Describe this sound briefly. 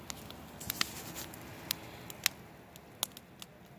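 Campfire of large moss-covered logs burning, with scattered sharp crackles and pops over a low steady hiss.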